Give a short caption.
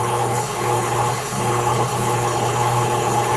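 KitchenAid Artisan stand mixer running with a steady motor hum while its beater mixes egg, milk and oil in the steel bowl.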